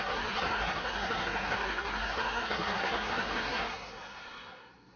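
Supercharged 4.6-litre V8 of a 2003–04 Mustang SVT Cobra cranking over on the starter without catching, then stopping sharply about three and a half seconds in. It is a no-start that the owner puts down to a fault in the fuel system.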